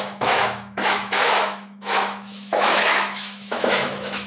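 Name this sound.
plaster float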